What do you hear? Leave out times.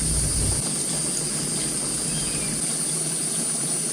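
Water trickling and splashing down a small stacked-stone garden fountain.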